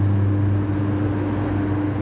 Piatkowo, Chata Polska convenient store - sliding door entrance filter
standing between two sets of sliding door under a big air conditioner. when the doors were closed, they tightly sealed the sounds from inside the store and from the street on the other side. you can only hear the isolated drone of the air conditioner. as soon as the doors slide open all kind of sounds gush into the small space. crying children, customers, cash registers, clutter of the shopping carts, barking dog, passing cars, steps.